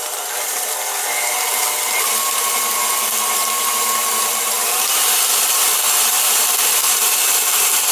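Electric mixer running steadily with a motor whine, creaming butter, sugar, egg and milk together for cookie dough.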